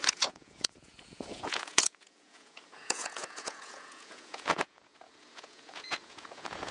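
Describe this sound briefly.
Handling noise: irregular clicks, knocks and scraping as a camera and a handheld voltage tester are fumbled in one hand, with several sharper knocks spread through.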